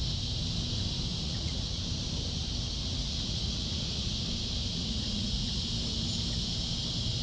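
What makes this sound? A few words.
insects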